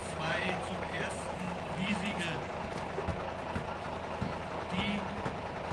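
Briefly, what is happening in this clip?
A steady engine hum runs throughout under the scattered voices of onlookers.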